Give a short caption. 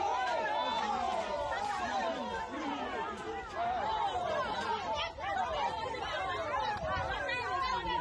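A crowd of people shouting and crying out over one another in overlapping voices.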